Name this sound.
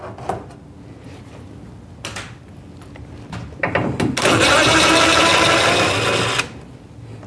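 cordless drill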